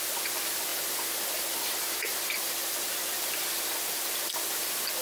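A few scattered small clicks and ticks, the sharpest about two seconds in, over a steady hiss and a faint low hum.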